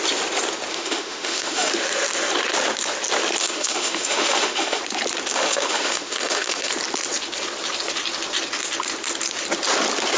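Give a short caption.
Guinea pigs chewing and crunching pieces of yellow bell pepper close to the microphone: a dense, irregular run of small crunches and nibbling clicks.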